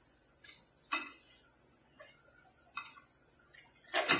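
Twisted dough sticks deep-frying in hot oil: a steady high sizzle with a few scattered pops. About four seconds in, a short, loud clatter of kitchenware.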